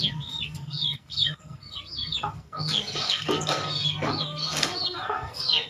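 Chickens clucking and peeping: a steady run of short, high calls that fall in pitch, a few each second.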